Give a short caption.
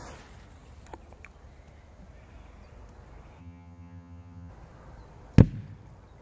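Lit fuse of a green P150 firecracker hissing briefly.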